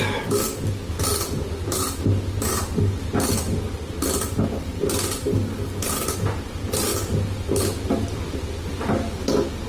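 Hand ratchet clicking in short, even back-strokes, about three every two seconds, as it snugs the water pump housing nuts on a Ferguson TO-20, drawing the pump down onto fresh black RTV sealant until it starts to squeeze out.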